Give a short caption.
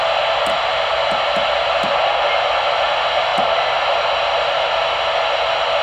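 Superstar 3900 CB radio's receiver hissing with steady band static as its channel selector is stepped up through the CB channels.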